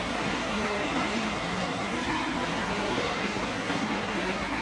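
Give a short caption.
Automated precast-concrete handling and stacking machinery running, a steady loud mechanical rumble.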